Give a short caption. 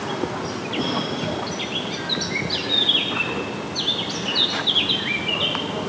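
Small birds chirping over a steady hum of city background noise.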